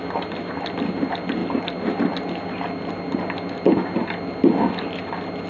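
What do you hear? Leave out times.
Flat-coated retriever eating crumbly dog-food cake from a glass plate: chewing and licking, with irregular clicks and knocks against the plate.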